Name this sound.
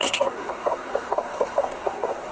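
animal call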